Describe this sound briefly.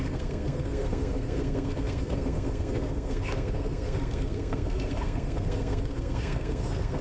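North Shore Line 749 electric interurban car running along the track, a steady rumble and hum with occasional sharp clicks from the wheels.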